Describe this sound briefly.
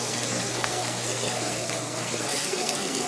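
Vegetable omelet of duck eggs frying in a nonstick pan, a steady gentle sizzle.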